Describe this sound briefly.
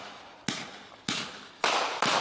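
A 61-shot, 30 mm bore firework cake firing.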